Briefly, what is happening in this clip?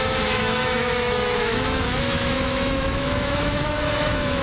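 Six Tiger MN1806 2300kv brushless motors driving GemFan 5x3 two-blade propellers on a hexacopter in flight, recorded from a camera on the craft.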